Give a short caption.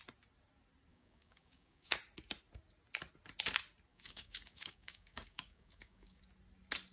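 Thin protective plastic film being peeled off a small laptop charger by hand: faint, irregular sharp crackles and rustles.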